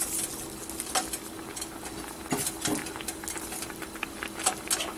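Lentil stew simmering in a pan, with soft, irregular bubbling pops and crackles over a faint steady hum.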